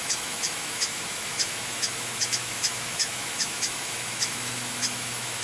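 Ruby-throated hummingbirds giving faint, short, high chip calls at irregular intervals, about two or three a second.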